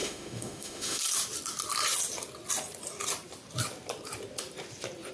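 Crisp fried papad crackling and crunching as it is broken up by hand over a steel plate. The loudest run of crackles comes about a second in, followed by scattered smaller crunches.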